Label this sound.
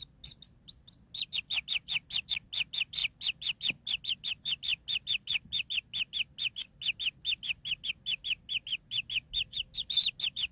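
bird chicks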